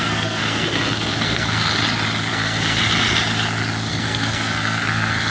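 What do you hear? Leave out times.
Portable fire pump engine running steadily at a constant pitch.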